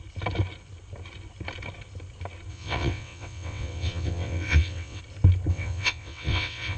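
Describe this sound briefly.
Footsteps crunching through dry leaf litter, with irregular crackles and low bumps from the gun-mounted camera jostling as the player walks.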